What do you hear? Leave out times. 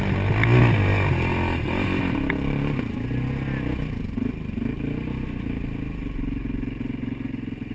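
Dirt bike engine.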